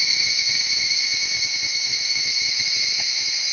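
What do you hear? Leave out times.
Steady, high-pitched chorus of insects trilling in a fast, even pulse.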